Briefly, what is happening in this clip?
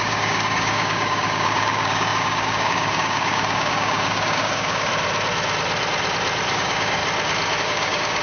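John Deere 4560 tractor's six-cylinder turbo diesel running steadily as the tractor drives slowly across the grass.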